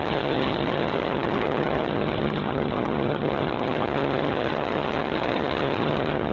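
Loud, steady rush of wind over the microphone of a camera carried in flight, with no clear engine tone.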